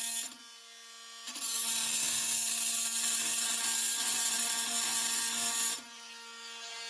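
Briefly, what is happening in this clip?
Cordless oscillating multi-tool running with a steady buzz as its blade cuts into a rusted steel pipe fitting on a convector radiator.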